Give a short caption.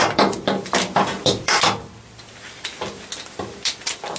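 Irregular clicks, knocks and short scrapes of tools and fittings being handled against the metal back panel of a washing machine.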